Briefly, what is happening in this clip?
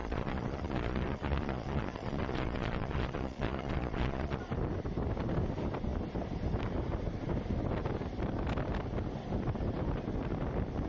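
Wind blowing hard across the microphone on a moving train, over a steady low rumble.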